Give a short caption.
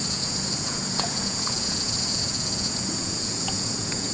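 Steady, high-pitched insect chorus buzzing without a break.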